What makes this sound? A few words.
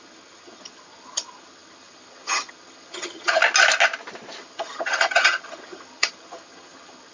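marker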